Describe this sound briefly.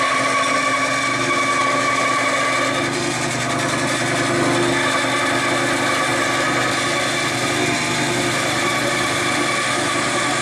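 A handheld rotary tool whines at high speed as it grinds inside a small wooden box, with dips as it comes off the work.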